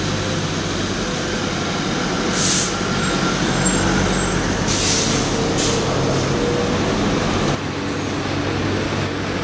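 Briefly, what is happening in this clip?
Double-decker city buses running in street traffic, engines idling.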